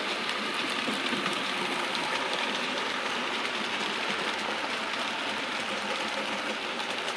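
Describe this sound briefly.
Bachmann S100 0-6-0T model tank locomotive hauling coaches on a model railway layout: a steady motor whirr with fine rapid clicking from the wheels on the track.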